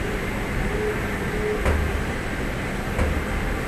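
Steady outdoor city background hum, with two faint clicks about two and three seconds in.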